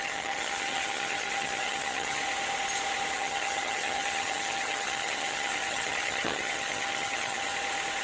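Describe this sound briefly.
Band sawmill machinery running steadily.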